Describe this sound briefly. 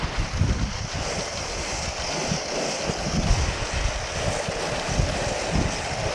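Rossignol cross-country skis hissing steadily as they are pulled fast over soft snow, with wind buffeting the microphone in gusts.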